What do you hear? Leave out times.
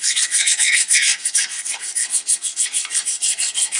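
A hand-held pad scrubbing back and forth along a wooden rifle stock in quick scratchy strokes, stripping off varnish softened by paint stripper.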